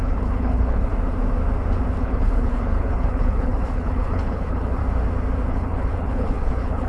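Single-decker London bus driving hard, heard from inside the passenger saloon: a steady deep engine and drivetrain rumble with a constant hum, and road noise under it.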